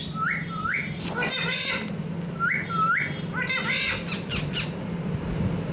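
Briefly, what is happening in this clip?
Rose-ringed parakeets (Indian ringnecks) calling in a run of short squawks and chirps, many ending in a quick upward hook.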